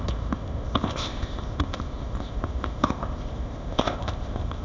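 Tennis rally: sharp pops of rackets striking the ball and of the ball bouncing on a hard court, loudest about a second in, near three seconds and at four seconds, with lighter ticks of steps and bounces between.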